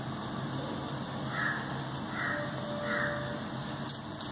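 A bird calling three times, evenly spaced just under a second apart, over a faint steady hum.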